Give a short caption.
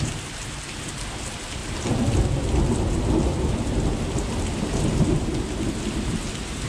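Steady rain falling, with thunder.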